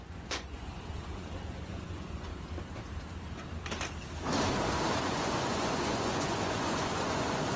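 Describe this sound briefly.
Tractor engine running steadily.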